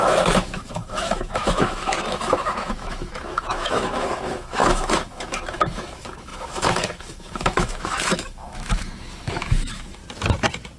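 Cardboard trading-card blaster box being torn open and its foil card packs slid out and stacked: rustling and tearing with light taps, and a sharper knock about five seconds in.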